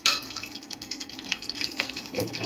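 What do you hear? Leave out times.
Metal spoon scraping solid cooking fat out of a tin and knocking against an aluminium pot, while the fat sizzles as it melts in the hot pot. A steady sizzling hiss runs under scattered sharp clinks and scrapes.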